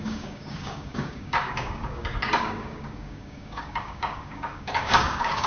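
A room door being unlocked and opened: a series of clicks and knocks from the lock, handle and door, busiest near the end.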